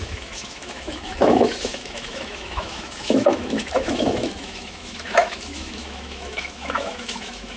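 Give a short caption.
Water running and splashing onto a wet concrete floor during a dog's bath.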